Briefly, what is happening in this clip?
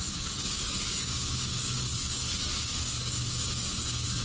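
Outdoor ambience.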